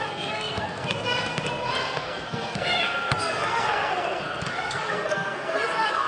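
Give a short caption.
Basketball game sounds in a gym: a ball bouncing on the hardwood floor, with voices calling out on the court.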